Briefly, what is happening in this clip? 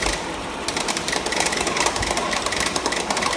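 KOA-550 multi-pocket banknote sorter feeding a stack of notes through and sorting them into its pockets.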